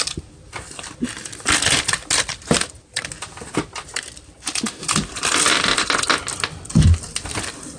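Clear plastic candy bag crinkling and rustling in irregular bursts as it is cut open with scissors and handled. A single sharp thump comes near the end.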